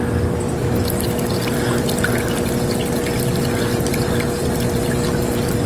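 Water trickling and lapping, with a steady electric hum underneath and a few light ticks about one to three seconds in.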